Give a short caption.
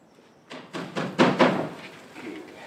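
Bundles of dry thatching reed rustling and scraping as they are lifted and handled.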